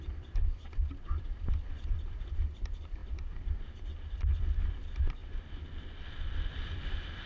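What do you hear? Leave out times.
On-board camera sound of a mountain bike descending a rough dirt trail: wind buffeting the microphone.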